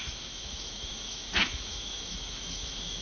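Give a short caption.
Rainforest ambience: a steady high insect chorus, with a few short sharp clicks or snaps scattered through it.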